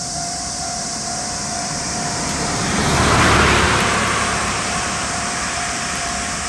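A vehicle passing by unseen, its noise swelling to a peak about three seconds in and then fading, over a steady high drone of summer insects and a faint steady tone.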